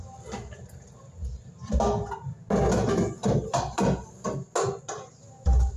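An aluminium pan clanking against a metal pot and a blender jar while soaked corn and water are scooped and poured. It starts with a few soft knocks, then from about one and a half seconds in comes a quick run of sharp clanks and clatters.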